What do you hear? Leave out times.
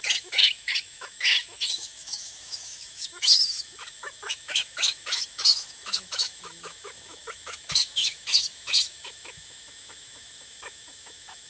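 Steady high-pitched insect drone of forest insects.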